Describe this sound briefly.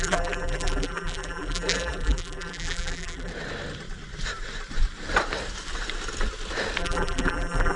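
Mountain bike riding down a rough dirt trail: a steady rumble of tyres on the ground with frequent rattling knocks as the bike goes over bumps.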